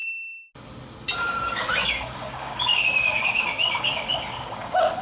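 A chime's last high note fades out, then small birds chirp: a few short calls and upward glides, then a thin wavering twitter lasting a second or two. A sharp click comes near the end.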